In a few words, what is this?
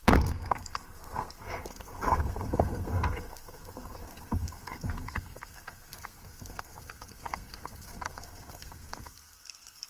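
speargun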